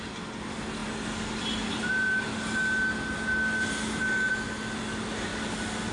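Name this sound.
engine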